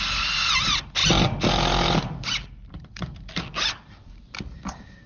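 DeWalt 20V cordless drill driving sheet metal screws with neoprene washers through chimney flashing into a metal roof. A steady motor whine drops in pitch about a second in as the screw seats. A second, louder burst of about a second follows, then a few light clicks and taps.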